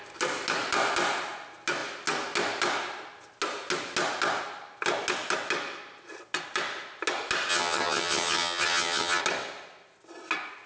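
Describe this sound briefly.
Lid of a steel one-quart paint can being tapped shut with a screwdriver.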